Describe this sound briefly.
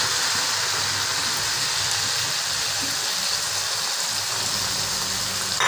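Chicken pieces sizzling in hot oil in a nonstick wok, with ground spices just added on top: a steady frying hiss.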